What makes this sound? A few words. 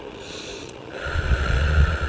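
breathing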